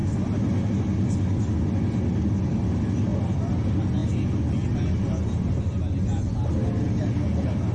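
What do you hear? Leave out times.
Inside a UIC-Z Intercity passenger coach running at speed: a steady, loud low rumble of wheels and bogies on the track, with rail noise coming through the body of the carriage.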